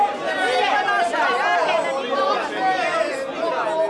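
Crowd chatter: many people talking at once, close around, with no single voice standing out.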